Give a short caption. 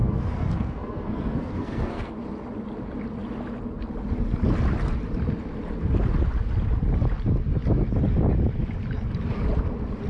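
Wind buffeting the microphone, a heavy gusting rumble, over small waves washing on a sandy shore.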